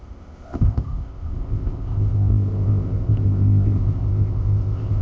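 A car's engine and road rumble heard from inside the cabin as the car pulls away from a standstill and speeds up. The low rumble swells about one and a half seconds in, and a short sharp knock comes just before it, about half a second in.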